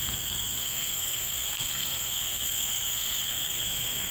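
Steady, high-pitched chorus of insects, with a faint click about two seconds in.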